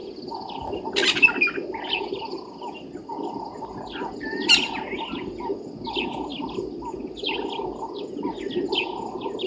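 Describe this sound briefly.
Dawn chorus of many birds: dense, repeated chirps and calls, with three sharp, louder calls standing out, over a steady low drone.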